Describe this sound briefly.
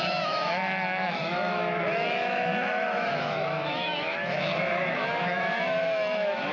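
A flock of Sönmez sheep bleating, many calls at different pitches overlapping without a break.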